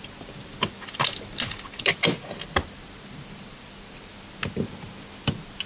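Small sharp metallic clicks and taps from needle-nose pliers bending and seating resistor leads against turret posts. About six come in quick succession a second or so in, and a few more follow near the end.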